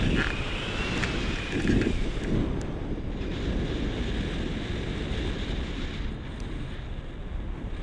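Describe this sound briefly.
Airflow buffeting the camera microphone of a tandem paraglider in flight: a steady, low, gusting rush.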